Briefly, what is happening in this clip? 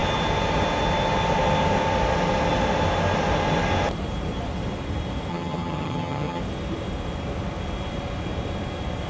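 Steady low rumble of ship machinery alongside a pier.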